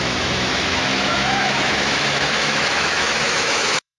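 Steady rush of heavy rain pouring down during a thunderstorm, growing slightly louder before cutting off suddenly near the end.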